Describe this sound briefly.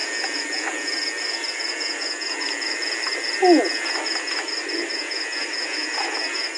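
Night insects chirping in a steady, fast, evenly pulsed high trill.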